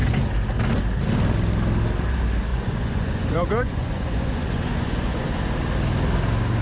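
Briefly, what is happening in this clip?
Engine of an Argo 8-wheel-drive amphibious ATV running under load as it is driven along a muddy track.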